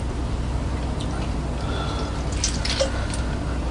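Wet mouth sounds of chewing: a few faint lip smacks and clicks, most of them in the second half, over a steady low hum.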